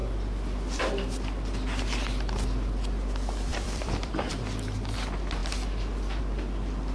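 Paper rustling and pages being turned as a book and a thin booklet are handled close to the microphone: scattered soft rustles and light taps over a steady low hum.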